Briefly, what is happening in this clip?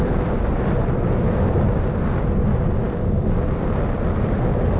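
Wind buffeting the microphone of a Garmin VIRB action camera on a road bike rolling along asphalt at around 30 km/h, with tyre noise mixed in: a loud, steady rumble.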